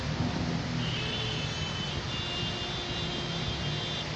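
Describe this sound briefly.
Rain-soaked city traffic: a steady hiss of rain and tyres on wet roads.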